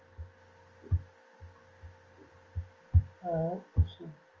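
Soft, dull low thumps at uneven intervals, about eight of them, with a low hum between them and a brief murmured voice a little past halfway.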